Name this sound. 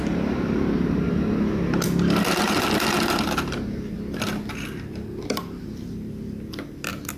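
sewing machine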